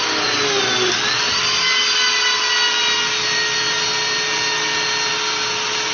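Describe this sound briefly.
Lamello Zeta P2 joiner motor running at full speed while cutting Clamex P-14 connector slots in thick mitred hardwood.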